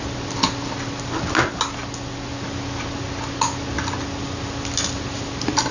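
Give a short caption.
Small screwdriver and tweezers working the screws on the metal top plate of a Kodak Retina IIIS camera body: scattered, irregular light clicks and taps of tool tips on small metal parts.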